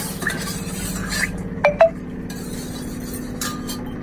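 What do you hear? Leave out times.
A spoon stirring curd in a small steel pot, with light scraping and clicking against the metal.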